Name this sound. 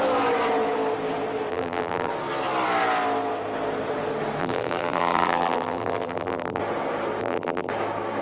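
race truck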